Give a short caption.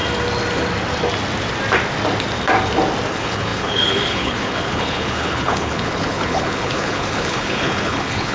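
Metal spatula scraping and clinking against an aluminium wok while stirring shallots and garlic frying in oil, over a steady sizzle.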